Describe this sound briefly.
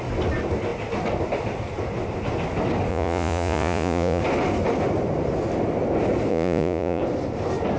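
Keisei electric train running at speed, heard from inside the car: a steady rumble of wheels on the rails.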